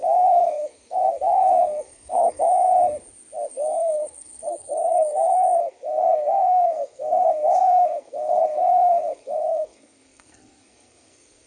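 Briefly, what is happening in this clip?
Caged decoy spotted dove cooing.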